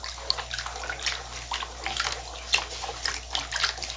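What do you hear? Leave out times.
Spoon stirring a thick, saponifying mixture of oil, lye and lemon-leaf juice in a plastic basin: irregular wet sloshing with frequent small clicks of the spoon against the basin.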